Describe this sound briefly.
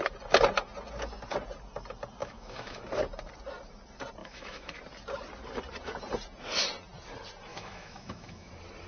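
Irregular clicks, taps and rustles of hands handling the plastic trim around the gear selector and center console of a car interior.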